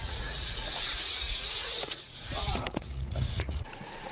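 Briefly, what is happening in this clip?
BMX bikes riding a concrete skatepark bowl.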